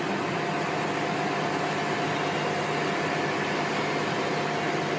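Walt Disney World monorail train running past on its elevated concrete beam: a steady electric running noise with a faint steady tone.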